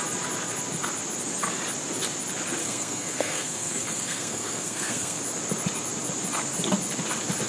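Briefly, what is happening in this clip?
A horse cantering on arena sand.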